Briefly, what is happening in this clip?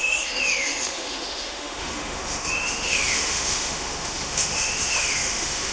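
Forest ambience.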